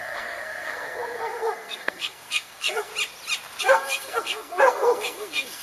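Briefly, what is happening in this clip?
Dog whining.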